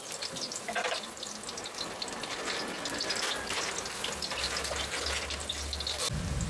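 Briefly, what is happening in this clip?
Chopped shallots sizzling and crackling in hot oil in a wok.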